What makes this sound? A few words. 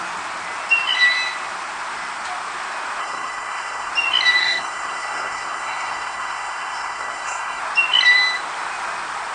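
blue jay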